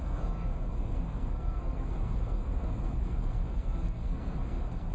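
Steady low rumble of vehicle and road noise.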